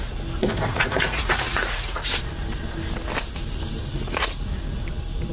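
A loose paper planner page being handled and turned on a cutting mat: a string of light clicks and taps with soft paper rustle, thinning out after about four and a half seconds.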